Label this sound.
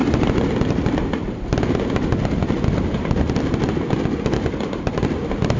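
fireworks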